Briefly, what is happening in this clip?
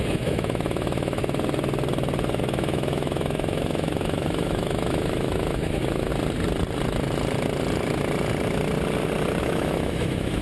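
Go-kart engine running hard at speed, heard from the driver's seat, its pitch rising and falling gently through the corners.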